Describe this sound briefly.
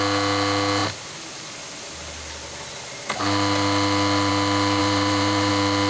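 Capacitor-run wash motor of a Sanyo twin-tub washing machine on a trial run, giving a steady electric hum.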